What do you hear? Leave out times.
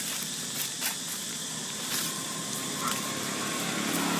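Outdoor ambience.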